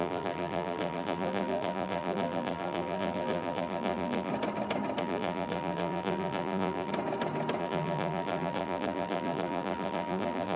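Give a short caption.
Portable computerized embroidery machine (CNY e960) running, its needle stitching in a rapid, even rhythm as it sews the outline of a design.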